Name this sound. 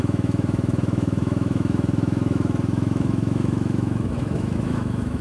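motorcycle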